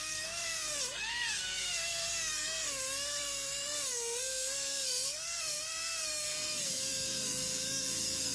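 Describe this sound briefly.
Pneumatic 1/4-inch die grinder with a flap wheel grinding an aluminum block: a high whine whose pitch drops and wavers as the wheel is pressed into the metal.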